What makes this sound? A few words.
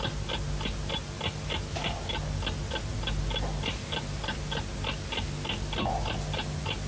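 clock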